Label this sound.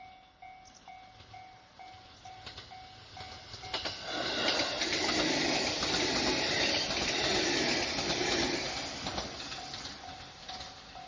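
crossing bell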